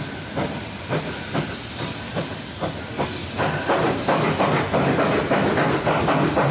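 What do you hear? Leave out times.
Steam locomotive working under power.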